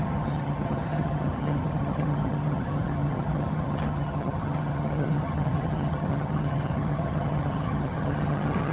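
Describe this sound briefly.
Union Pacific diesel locomotives running with a steady low rumble, heard from a car driving alongside, mixed with the car's road noise.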